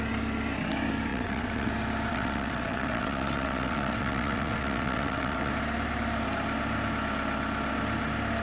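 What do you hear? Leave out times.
An engine idling steadily: a constant low hum with a steady, higher whine over it.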